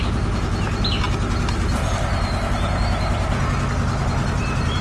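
Steady low hum of an engine running, with a couple of short bird chirps, one about a second in.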